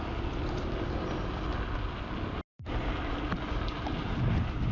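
Wind rumbling on the microphone with road traffic noise while riding a bicycle along a bike lane; the sound cuts out completely for a moment about halfway through.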